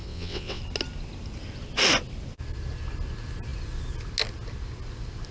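Wind rumbling on the microphone, with one short, sharp noise about two seconds in and a fainter click about two seconds later.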